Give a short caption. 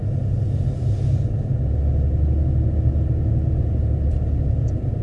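A car driving, heard from inside the cabin: a steady low rumble of road and engine noise.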